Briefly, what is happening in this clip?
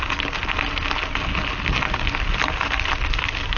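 Footsteps crunching on a gravel path, a continuous run of crunches, over a steady low rumble.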